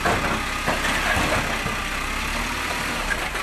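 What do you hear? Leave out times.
Dump truck's diesel engine running while its hydraulic hoist tips the loaded bed.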